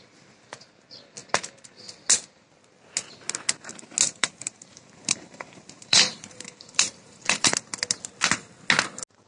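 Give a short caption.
A small fire in a heap of dry acacia branches crackling, with sparse, irregular sharp snaps.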